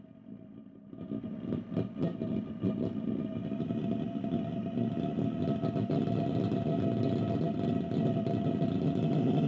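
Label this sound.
pulse jet engine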